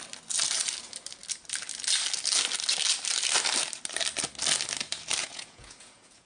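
Foil wrapper of a Panini Adrenalyn XL trading card booster pack being torn open and crinkled: a run of crackling rustles that dies away about five and a half seconds in.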